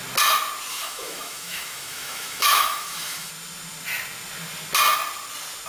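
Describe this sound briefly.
Loaded barbell's iron plates clanking down onto a wooden deadlift platform during repeated deadlift reps: four sharp metallic clanks with a brief ring, the last two closer together.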